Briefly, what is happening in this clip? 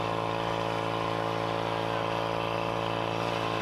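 Portable fire pump engine running at full throttle to drive water through the attack hoses to the nozzles.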